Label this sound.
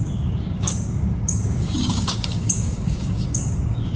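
bird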